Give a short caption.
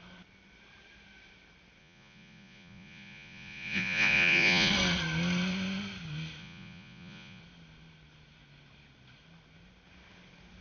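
Rally cars passing one after another at speed on a gravel forest stage.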